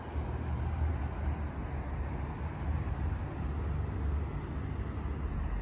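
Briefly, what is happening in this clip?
Road traffic on a busy multi-lane city street: steady engine and tyre noise.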